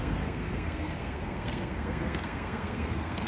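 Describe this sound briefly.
Steady low rumble and hiss of vehicle and traffic noise, with a few faint high ticks.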